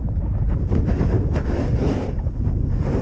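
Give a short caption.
Wind buffeting the action camera's microphone on a fast run down a ski slope, a steady low rumble. Over it come repeated scraping swells of edges cutting into packed snow at each turn.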